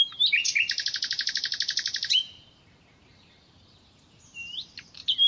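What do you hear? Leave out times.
A small songbird singing.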